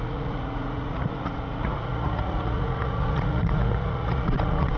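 IVECO trial truck's diesel engine heard from inside the cab, running at a steady note, with sharp knocks and rattles from the cab as the truck works over rough ground, the loudest about three and a half seconds in.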